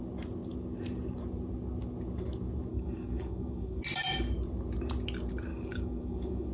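Soft, wet squishing of stuffing being pressed into a raw chicken breast by hand. About three and a half seconds in, a metal spoon clinks sharply once against a ceramic bowl. A steady low hum runs underneath.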